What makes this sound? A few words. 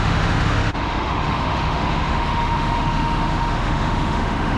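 fire engine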